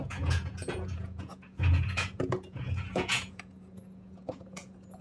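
Handling noises from a drill, a plywood plate and a circuit board being moved and set into a small plywood box: irregular scraping and rustling with light clicks and a few soft knocks of wood and plastic.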